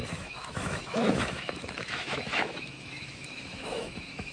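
A horse with a bullet wound lying on the ground, groaning and breathing heavily in pain, loudest about a second in.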